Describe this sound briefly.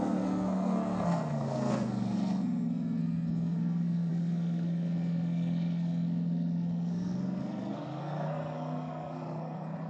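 1971 Sidewinder jet boat's 455 big-block V8 running hard on the water, its pitch stepping up and down as the throttle changes.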